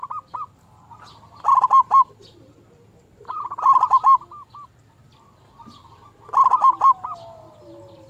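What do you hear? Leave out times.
Local-strain zebra dove (perkutut lokal) cooing.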